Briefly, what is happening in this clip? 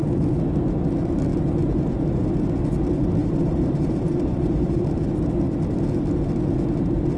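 Steady, unchanging low rumble of vehicle engine and air noise, with no change in pitch or level throughout.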